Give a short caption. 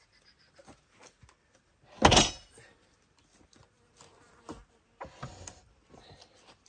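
Wooden slab and log being handled on a band sawmill's bed with the saw stopped.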